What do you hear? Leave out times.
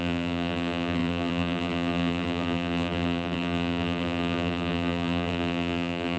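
Engine of a microlight trike running at a steady speed, heard from on board as it taxis along the runway; the drone holds one pitch without revving up or down.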